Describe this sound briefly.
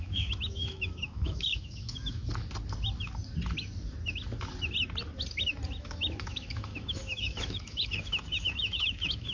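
A flock of domestic chicken chicks peeping nonstop: many short, high chirps overlapping one another.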